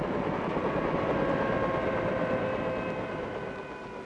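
Helicopter running: a steady engine and rotor noise with a faint whine, gradually fading and dropping slightly in pitch toward the end.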